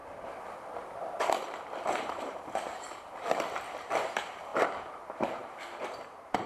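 Footsteps crunching and cracking over rubble and broken boards, about a dozen irregular sharp crunches over a steady background hiss.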